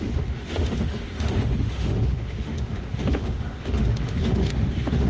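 Wind rumbling on the microphone over water sloshing around a floating plastic pontoon dock, with scattered short knocks through it.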